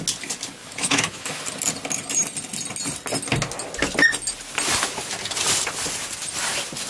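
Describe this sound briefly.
Keys jangling and clicking in a door lock as a wooden back door is unlocked and opened, with irregular clicks and rattles from the key and latch.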